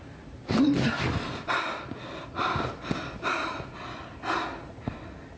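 A woman gasps sharply about a second in, then breathes hard in heavy breaths about one a second, the panicked breathing of someone startled awake.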